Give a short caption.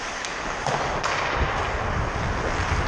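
Hockey skates carving and scraping on rink ice, with scattered sharp clacks of sticks and puck and a few low rumbles of wind on a player-worn camera's microphone.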